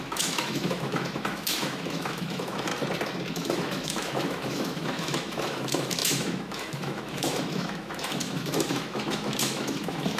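Mahjong tiles clicking and knocking as a hand is picked up, turned face up and set down one after another on a felt table top: irregular sharp clacks, a few louder knocks among them.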